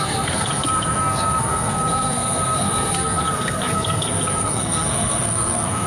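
Rice-paddy ambience: clusters of short, high chirps every second or so over two steady high-pitched tones and a low background rumble.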